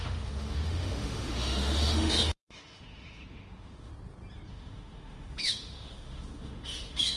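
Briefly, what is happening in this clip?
Rose-ringed parakeets squawking: repeated short, shrill calls.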